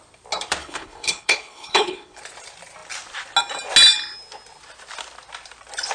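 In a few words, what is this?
power drill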